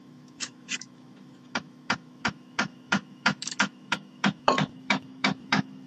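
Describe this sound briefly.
Aerosol spray-paint can being shaken.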